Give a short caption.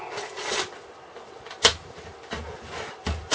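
Small plastic building-brick plates clicking and rattling as loose pieces are picked up and pressed onto the model: a string of sharp clicks.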